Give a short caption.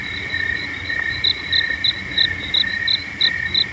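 Insects chirping in a steady chorus.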